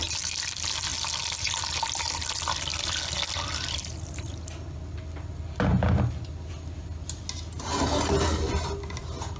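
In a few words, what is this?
pouring water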